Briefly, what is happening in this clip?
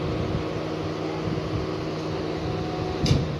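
Steady running noise inside a local train carriage under way.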